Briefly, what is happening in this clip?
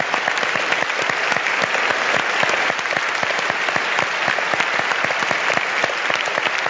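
A large studio audience applauding, sustained and steady.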